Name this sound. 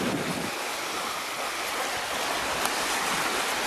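waves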